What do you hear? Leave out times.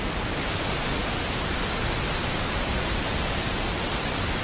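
Loud, steady hiss of static noise that spreads evenly from low to high pitch and does not change.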